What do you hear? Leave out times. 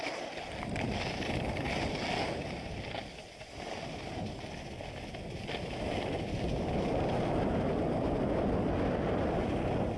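Wind rushing over a body-worn action camera's microphone as the skier speeds down the slope, mixed with the skis sliding over the snow.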